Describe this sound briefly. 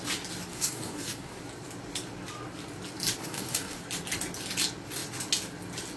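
An onion being trimmed and peeled by hand: irregular crinkly crackles and clicks of the dry onion skin, in two long clusters with a lull in between.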